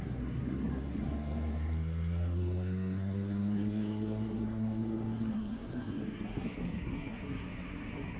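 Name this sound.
motor scooter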